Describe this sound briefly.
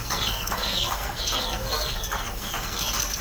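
Small birds chirping continuously.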